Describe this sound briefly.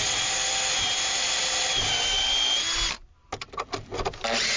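Makita cordless drill drilling into a wooden board in three runs, each winding up to a steady high whine. After the drilling stops, scattered knocks and clunks as the pump is moved about on the wooden boards.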